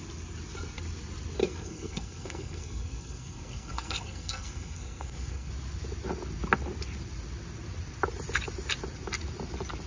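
Scattered light clicks and knocks of ingredients being tipped from a steel bowl onto a flat stone grinding slab and the bowl being set down, over a steady low background rumble. Near the end the stone roller is taken up to grind the masala.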